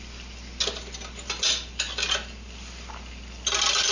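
Small metal battery hardware clinking as it is handled: a few separate light clicks, then a quick rattle of metal about three and a half seconds in.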